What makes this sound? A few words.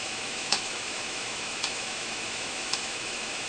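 computer mouse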